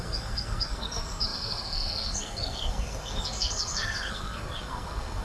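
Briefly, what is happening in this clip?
A small songbird singing a quick, varied phrase of high chirps and rapid trills, faint against a low steady background rumble.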